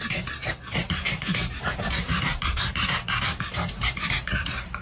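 A dog panting in quick, even breaths, from about a second in.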